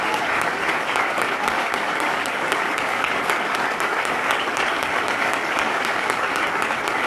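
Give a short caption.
Large audience applauding steadily: many hands clapping in a dense patter.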